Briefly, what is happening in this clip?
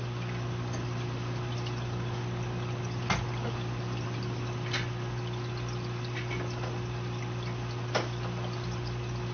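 Aquarium filter running: a steady trickle of water over a constant low hum.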